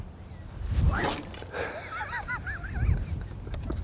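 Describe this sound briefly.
Wind rumbling on the microphone.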